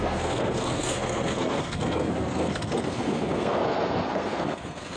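Motor scooter engines running, with wind buffeting the microphone.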